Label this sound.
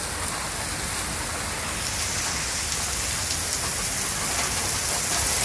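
rain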